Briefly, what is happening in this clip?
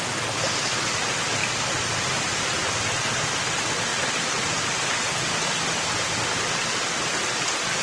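A small river running, a steady, even rush of babbling water.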